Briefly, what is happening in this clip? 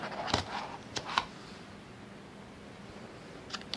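Clear plastic sleeve pages of a ring binder being turned, crinkling and clicking, in two bursts.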